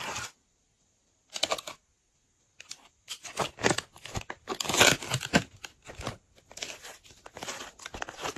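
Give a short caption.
Hands squishing, pressing and stretching glossy slime.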